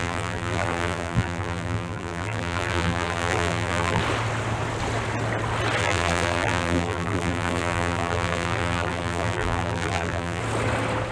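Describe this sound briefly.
Small waves washing on the shore, with wind on the microphone.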